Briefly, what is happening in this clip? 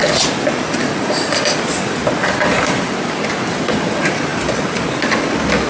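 Hands fitting rubber hose and silicone tubing into a coffee machine's plastic chassis: faint, scattered clicks and taps of handling.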